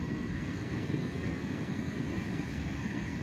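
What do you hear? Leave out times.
Freight cars of a Union Pacific train rolling past close by: a steady rumble and clatter of steel wheels on the rails, with a thin, steady high squeal from the wheels.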